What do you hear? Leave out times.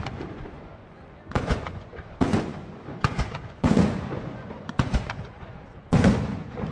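Professional aerial firework shells, up to 4-inch, bursting one after another in a display.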